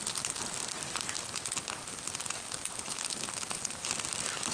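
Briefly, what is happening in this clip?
Small campfire of twigs and split wood crackling, with frequent, irregular sharp pops.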